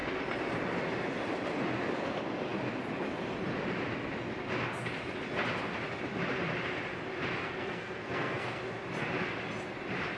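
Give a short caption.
BNSF freight train rolling past: a continuous rumble of the cars, with wheels clacking irregularly over the rail joints and a faint steady hum underneath.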